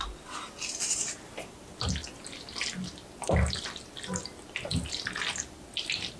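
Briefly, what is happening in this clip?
A wooden spoon stirring thick, creamy shell-pasta mac and cheese in a ceramic baking dish: irregular wet, sticky stirring noises and light knocks against the dish.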